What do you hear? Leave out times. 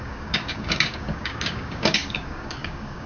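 Irregular sharp clicks and clacks, some single and some in quick clusters, over a faint steady low hum.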